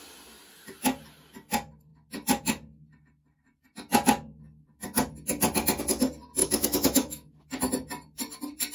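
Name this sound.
angle grinder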